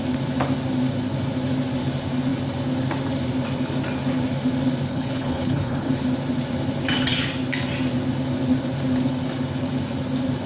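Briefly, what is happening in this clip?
Tuna frying in a pan with a steady hiss over a low hum, and a wooden spoon stirring and scraping in the pan.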